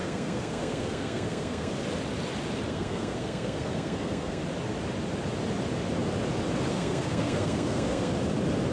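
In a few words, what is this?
ocean waves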